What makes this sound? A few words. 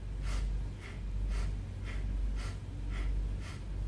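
breathing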